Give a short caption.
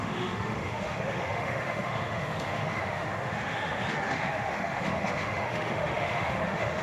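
Handheld butane cartridge torch burning with a steady hiss while brazing the copper pipe joints of a new condenser coil.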